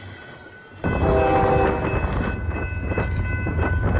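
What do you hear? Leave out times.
Steady rumbling noise.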